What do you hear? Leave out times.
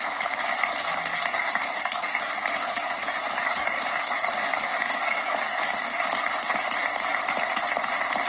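A roomful of people applauding, a long, steady round of clapping.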